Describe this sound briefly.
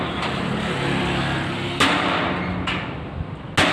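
Hammer striking the steel fittings of a rolling shutter being installed.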